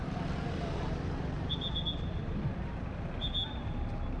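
Busy city street: a steady rumble of cars and motor scooters, with passers-by talking. Two short runs of high chirps come about two and three and a half seconds in.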